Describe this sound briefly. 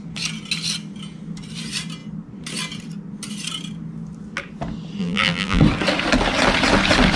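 A metal fork stirring and scraping thick cream cheese maple frosting in a bowl.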